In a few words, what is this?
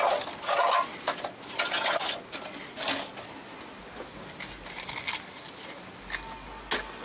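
pine cones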